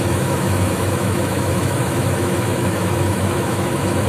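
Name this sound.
frying onions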